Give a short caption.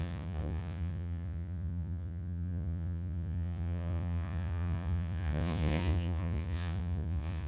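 A van forcing its way through a steel fence gate.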